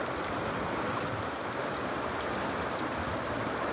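Steady rushing of river current running over rocks, with a few faint splashes.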